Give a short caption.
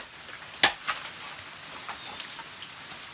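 Bamboo being chopped with a blade.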